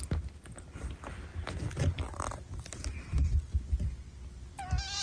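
Kittens nursing on their mother cat: scattered small clicks and soft thumps of suckling and shifting, then near the end one short, high kitten meow that falls slightly in pitch.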